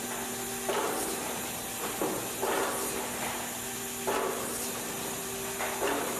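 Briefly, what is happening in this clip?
Markem rotary pad-printing machine running as it imprints golf balls.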